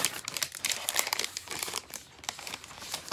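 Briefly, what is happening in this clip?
Thin plastic protective sleeve crinkling and rustling as it is pulled off a new tablet.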